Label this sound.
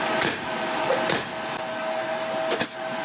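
vegetable chopper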